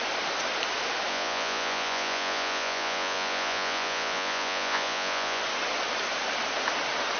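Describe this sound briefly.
Shallow Class II river rapids rushing steadily over rocks, with a few brief clicks.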